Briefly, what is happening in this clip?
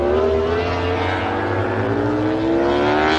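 Repsol Honda RC213V MotoGP bike's V4 engine revving through a corner.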